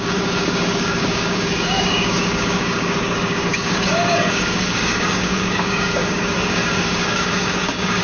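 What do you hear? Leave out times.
A heavy butcher's knife strikes and chops cow leg bone on a wooden chopping block, giving irregular sharp knocks. A steady engine hum runs underneath.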